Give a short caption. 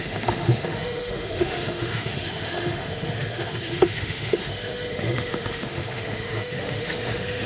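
Bass boat livewell pump running, a steady rush of water pouring into the livewell with a faint motor hum.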